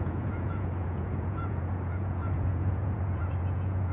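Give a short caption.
Waterfowl honking repeatedly and faintly over a steady low drone of boat engines underway.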